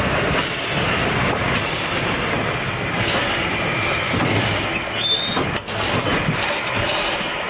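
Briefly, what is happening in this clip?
LBSCR Stroudley A1 'Terrier' 0-6-0 tank engine passing close by, steam hissing from around its cylinders along with the mechanical clank of its wheels and motion.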